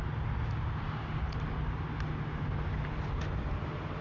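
Steady low rumble of distant road traffic, with a few faint ticks.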